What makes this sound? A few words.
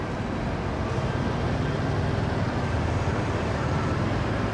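traffic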